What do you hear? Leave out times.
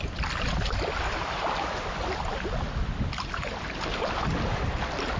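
Shallow seawater lapping and splashing lightly close to the microphone.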